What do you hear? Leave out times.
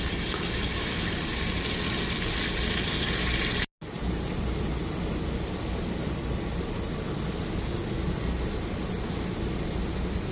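Chicken pieces and tomato sizzling in a metal pot, with a metal spoon clicking and scraping against the pot as they are stirred.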